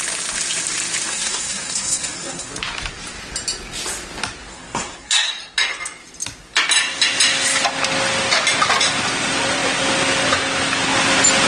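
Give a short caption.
Egg frying in a pan, sizzling steadily, with a few light clicks of a utensil.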